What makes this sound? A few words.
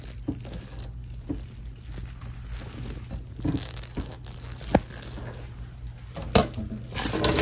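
eating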